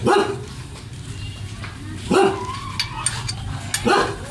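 A dog barking, three short barks about two seconds apart, with a few faint clicks in between.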